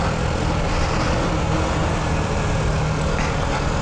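Honda Ruckus scooter's small 49cc four-stroke single-cylinder engine running at a steady pace while riding, with tyre and wind noise.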